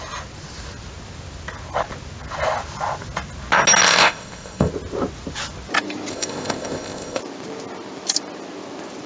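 A small aluminum wrench and a steel bolt are handled with light metal clinks. About three and a half seconds in comes one loud, brief clatter of the metal pieces dropping onto the tabletop, followed by a few small clicks and taps.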